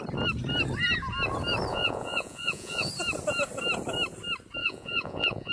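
A flock of gulls calling while they squabble over food. One bird gives a fast, steady run of short calls, about four a second, while other gulls call over it, with a low rumble underneath.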